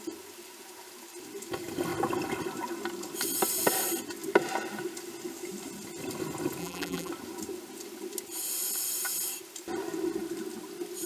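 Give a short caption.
Scuba diver breathing through a regulator underwater.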